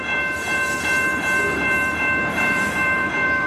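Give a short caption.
Freight cars (covered hoppers and tank cars) rumbling and clacking past over a road level crossing, with the crossing's warning bell ringing steadily on top.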